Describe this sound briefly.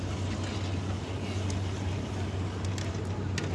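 A steady low hum over an even background noise.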